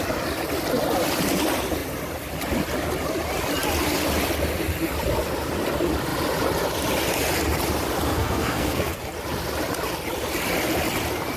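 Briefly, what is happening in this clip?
Small Adriatic Sea waves washing up on a sandy shore.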